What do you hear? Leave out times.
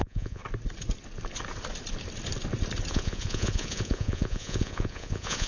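Mountain bike ridden fast down a rocky trail: tyres and bike clattering over stones in quick, irregular knocks, over a steady rumble of wind on the action camera's microphone.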